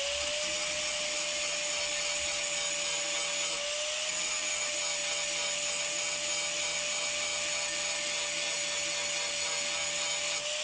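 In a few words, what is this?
angle grinder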